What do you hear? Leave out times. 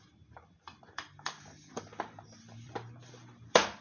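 Hands handling and knocking about the plastic housing of a Samsung canister vacuum cleaner: scattered clicks, scrapes and taps.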